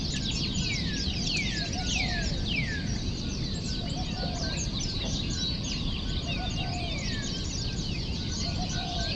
Kapoho Road, Big Island, Hawaii, USA
morning wake up call from birds around the house